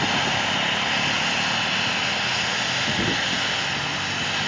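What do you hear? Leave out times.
Jet engines of the Indonesian presidential Boeing 737 running as it rolls along the runway past the camera: a steady rushing noise with a high whine.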